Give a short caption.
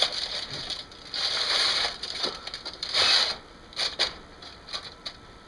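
Aluminium foil crinkling as a homemade foil cookie pan loaded with dough is handled and slid into a Coleman camp oven.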